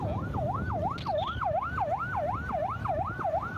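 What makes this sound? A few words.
siren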